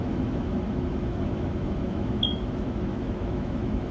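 A steady low hum with one short, high beep about two and a half seconds in.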